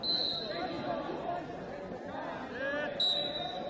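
Referee's whistle blown twice: a steady, high-pitched blast of about half a second just after the start, the signal to begin wrestling from the referee's starting position, and a shorter blast about three seconds in. Voices go on underneath.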